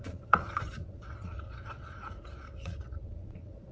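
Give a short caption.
Kitchen prep sounds: scattered clinks and knocks of glass bowls, a wooden spoon and a cast-iron pot, with the rustle of rice being poured into the pot.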